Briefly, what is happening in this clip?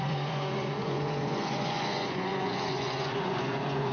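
A pack of small four-cylinder Hornet-class compact cars racing on a dirt oval, several engines running hard at once in a steady, layered drone whose pitches rise and fall as the cars lift and accelerate through the turns.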